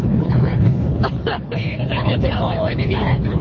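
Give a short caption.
Passenger plane cabin noise in flight: a steady low drone of the engines and airflow.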